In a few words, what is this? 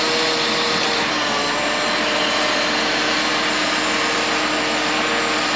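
log loader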